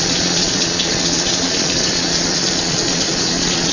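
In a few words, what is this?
water tap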